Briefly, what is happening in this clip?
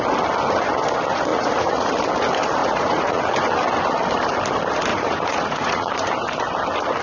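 Car tyres rolling over a loose gravel road: a steady crunch with many small stones clicking and popping under the tread.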